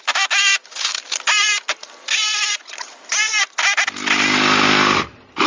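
Handheld cordless power drill working into the wall siding: a series of short trigger bursts with a squealing pitch that rises and falls, then a steadier run of about a second a little over three and a half seconds in.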